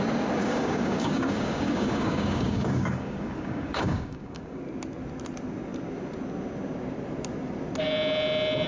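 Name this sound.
train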